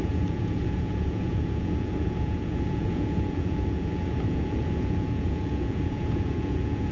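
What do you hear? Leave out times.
Jet airliner cabin noise at a window seat: a steady rumble of engines and rushing air with a constant hum above it, as the plane descends on approach with its flaps extended.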